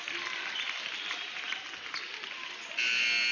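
Crowd noise in a gym, then about three seconds in a scoreboard buzzer starts suddenly, loud and steady, marking the end of the first quarter.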